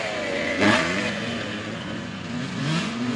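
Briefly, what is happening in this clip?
Dirt bike engines revving up and down through the gears as riders lap a muddy track. The sound is quieter early on.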